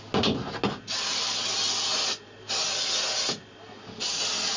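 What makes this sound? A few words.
spray can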